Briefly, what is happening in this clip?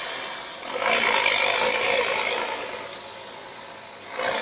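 A loaded heavy truck's diesel engine pulling hard as the truck drives away across a dirt yard. The rough engine noise comes in uneven surges and fades with distance.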